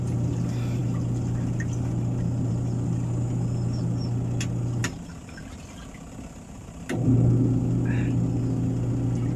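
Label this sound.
dog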